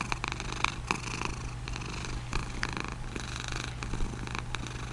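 A cat purring steadily.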